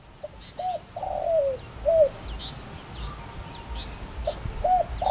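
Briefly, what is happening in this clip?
Pigeons calling with short, repeated rising-and-falling coos, while small birds chirp in quick high series behind them.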